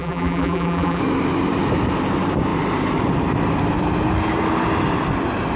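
Road traffic passing close by: a steady rush of road noise with an engine hum that rises slowly in pitch through the middle.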